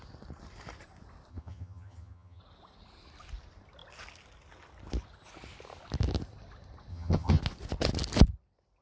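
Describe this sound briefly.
River water rushing over shallow rapids, sloshing unevenly.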